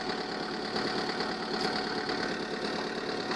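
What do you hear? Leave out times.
Farm tractor's diesel engine running steadily as it pulls a mounted cassava-digging harvester through hard, cloddy soil.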